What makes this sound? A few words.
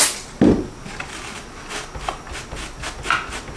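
aerosol spray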